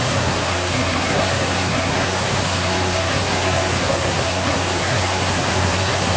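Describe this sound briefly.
Hitachi Zaxis 670LCR hydraulic excavator working: its Isuzu six-cylinder diesel runs steadily under load with a constant whine.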